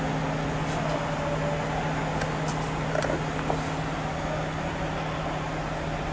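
A steady low hum of two even tones over a constant background hiss, with a few faint light clicks about three seconds in.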